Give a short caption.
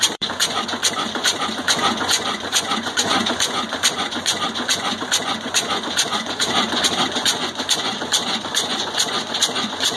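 Old Ruston Hornsby stationary diesel engine running steadily while driving a chakki flour mill.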